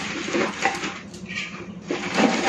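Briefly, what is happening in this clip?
Kitchen knife chopping bunches of leafy saag greens against a plate set in a metal bowl: irregular cuts through the leaves, with knocks of the blade on the plate.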